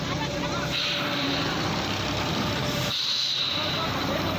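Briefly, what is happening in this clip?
A heavy truck's diesel engine running as it drives slowly past, with short bursts of air-brake hiss.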